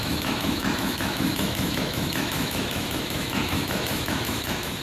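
Speed jump rope ticking against a wooden gym floor in a fast, even rhythm, with light footfalls as the jumper alternates feet.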